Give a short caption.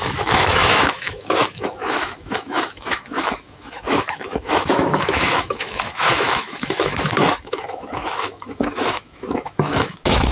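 Close-up crunching and chewing of mouthfuls of frozen crushed ice: many rapid, irregular crisp crunches.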